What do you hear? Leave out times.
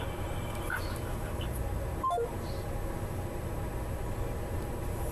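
A telephone line on hold, heard through a phone's speaker.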